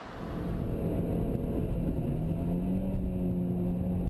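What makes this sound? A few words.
car engine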